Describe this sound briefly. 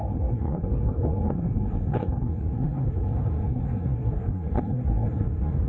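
Steady low rumble of wind buffeting the microphone of a camera moving along with an electric scooter.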